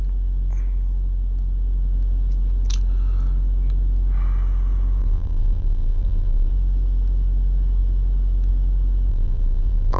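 Steady low rumble with a deep, constant hum underneath, with a single sharp click about three seconds in.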